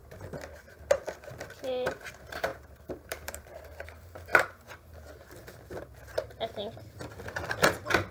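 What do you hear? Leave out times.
Scissors snipping and hands working a doll's cardboard-and-plastic packaging: a run of irregular sharp clicks with short rustles and crinkles.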